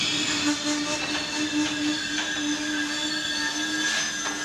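Train squealing: several steady high-pitched metallic tones over a lower steady whine that stops shortly before the end.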